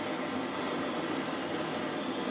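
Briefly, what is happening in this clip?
Gas blowtorch flame burning steadily with an even rushing noise that does not change, as it heats a metal piece to soldering temperature.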